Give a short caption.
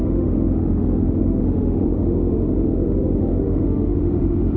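Inline-four sport-bike engine idling steadily close by, with an even pitch and no revving.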